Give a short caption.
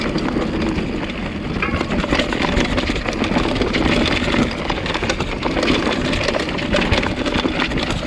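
Mountain bike rolling fast down a dirt trail.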